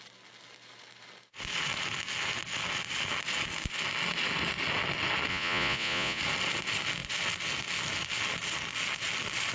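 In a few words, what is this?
stick welder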